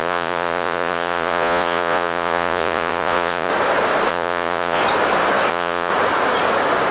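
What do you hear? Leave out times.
Rainforest ambience: a stream rushing steadily under birdsong.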